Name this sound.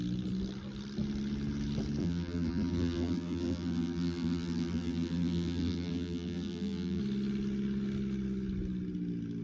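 aircraft engine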